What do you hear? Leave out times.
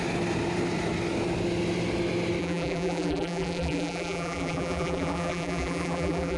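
Komatsu PC300LC crawler excavator travelling on its steel tracks: the diesel engine runs steadily under the clanking of the track links, with a few brief high squeals from the running gear.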